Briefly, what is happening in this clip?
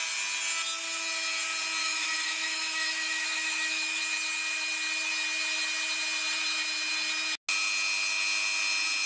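Biltema rotary tool running as the spindle of a 3D-printed CNC router, milling a shape out of foam board with a steady whine.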